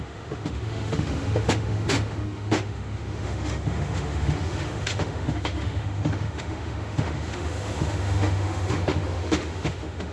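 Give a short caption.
Small hammer tapping the steel parts of a car drive shaft's CV joint as its ball cage, ground down because it was tight, is seated.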